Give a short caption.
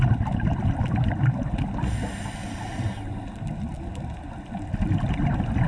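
Scuba diver breathing through a regulator underwater.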